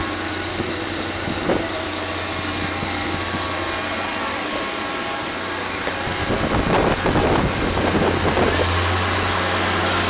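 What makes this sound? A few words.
machinery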